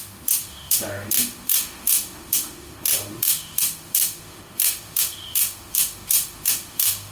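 Socket ratchet clicking in an even rhythm, about three sharp clicks a second, as the rear axle nut of a Harley-Davidson is tightened toward 60 foot-pounds.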